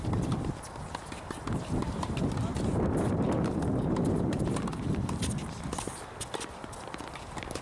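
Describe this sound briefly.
Tennis balls being struck by rackets and bouncing on a hard court, heard as scattered sharp knocks, with people talking in the background.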